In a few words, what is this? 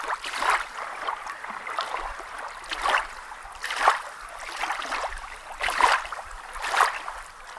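water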